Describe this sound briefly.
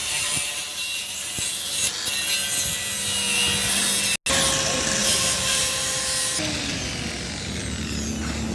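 Electric angle grinder with its disc grinding into the steel swingarm of a Bajaj Discover motorcycle, a steady motor whine under harsh abrasive noise that shifts as the disc bites.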